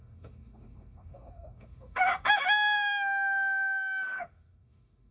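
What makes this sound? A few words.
rooster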